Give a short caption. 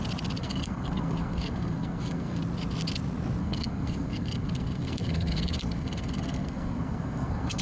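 Metal pen nib scratching on paper while lettering is written in ink.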